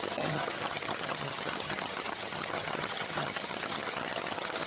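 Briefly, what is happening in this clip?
Steady rain falling.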